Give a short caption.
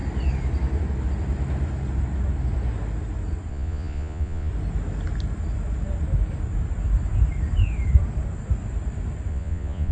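Evening countryside ambience.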